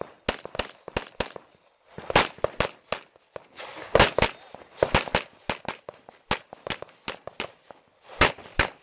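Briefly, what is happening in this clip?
Pistol shots in a competition course of fire: a long run of sharp reports, many fired as quick pairs, in groups broken by short pauses.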